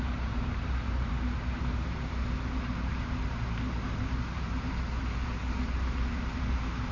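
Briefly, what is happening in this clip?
A steady low rumble with a faint, even hum in it and no distinct events.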